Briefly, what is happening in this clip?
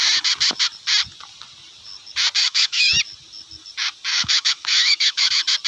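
Hair-crested drongo calling: rapid runs of metallic clicking, chattering notes in bursts, with a few slurred whistles.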